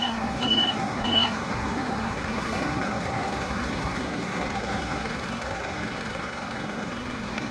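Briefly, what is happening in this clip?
Irisbus (Iveco) city bus reversing slowly.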